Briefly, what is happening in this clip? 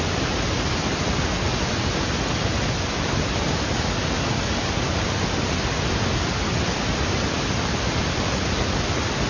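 Steady, unchanging static hiss spread evenly across all pitches, with no other sound standing out from it.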